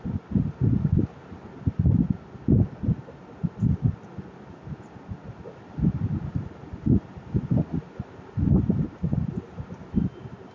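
Irregular soft low thumps and knocks close to the microphone, a dozen or so scattered at uneven intervals, over a faint steady hiss.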